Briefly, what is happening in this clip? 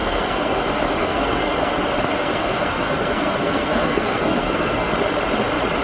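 Motorcycle engine running steadily while riding along, under a constant rush of wind and road noise.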